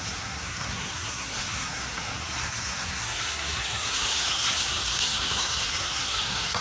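Potatoes frying in oil in a pan, with a steady sizzle over a continuous low rumble and a single click about six and a half seconds in.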